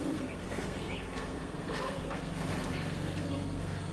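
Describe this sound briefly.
Bulbuls giving a few short, high chirps while feeding, with wing flaps as the flock takes off.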